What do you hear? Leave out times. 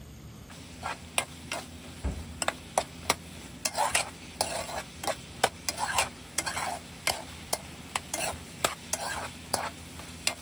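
Chicken gizzards being stirred in a frying pan: a spatula scrapes and knocks against the pan again and again.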